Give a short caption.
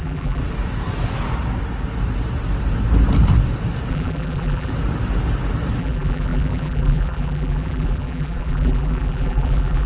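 A car driving along a road: a steady low rumble of road and engine noise, broken by several short knocks.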